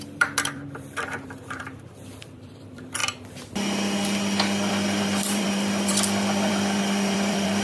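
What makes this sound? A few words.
spindle moulder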